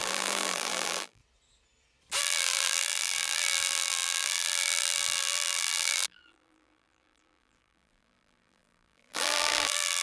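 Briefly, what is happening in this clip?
Angle grinder driving a homemade roll sander's sanding belt.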